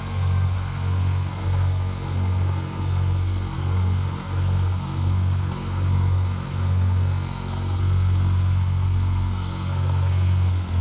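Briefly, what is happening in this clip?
The two piston engines of a twin-engine light aircraft idling on the ground, propellers turning.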